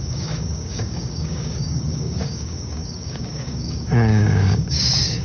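Steady high-pitched chorus of crickets. About four seconds in comes a brief low voice sound from a man, followed by a short hiss.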